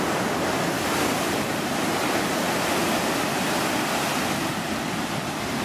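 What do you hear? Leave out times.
Surf washing in the shallows: a steady, loud rush of breaking waves that swells and eases slowly as each wave comes in and drains back.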